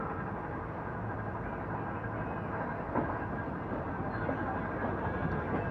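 Passenger train carriage running on the rails through a station, heard at an open window: a steady rumble of wheels on track, with a sharp knock about two and a half seconds in.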